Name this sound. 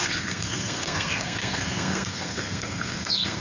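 farm animal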